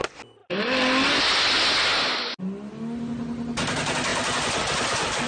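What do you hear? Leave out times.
Toyota Supra Mk3 engines revved up onto a 2-step launch limiter and held there, the exhaust firing rapid crackling pops and bangs over a steady engine note. It comes as three short clips.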